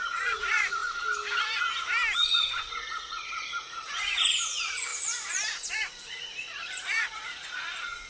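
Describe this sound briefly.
Recorded chorus of Amazon forest birds: many overlapping chirps, whistles and calls over a steady pulsing trill.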